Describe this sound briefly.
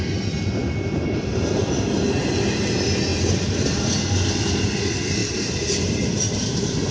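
Double-stack intermodal container train's well cars rolling past: a steady, loud rumble and rattle of steel wheels on the rails.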